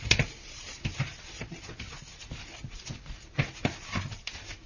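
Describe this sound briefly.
Hands kneading and squeezing raw minced meat mixed with egg and grated cheese in a ceramic bowl: irregular wet squishes and short soft clicks.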